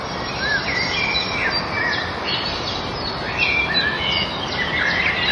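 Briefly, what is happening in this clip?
Several songbirds chirping and singing, with many short overlapping calls throughout, over a steady outdoor background hiss.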